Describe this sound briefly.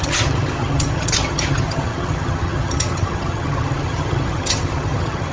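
Flat metal hand grater grating cheese: faint, irregular scrapes and clicks of the metal blade, a handful of them.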